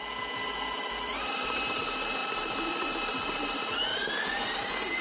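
KitchenAid stand mixer's motor starting up and running with a steady whine as it beats cupcake batter. The whine steps up in pitch about a second in as the speed is raised, then climbs higher and louder near the end.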